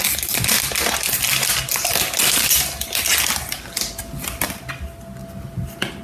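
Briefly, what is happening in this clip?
Foil trading-card pack wrapper being torn open and crinkled by hand.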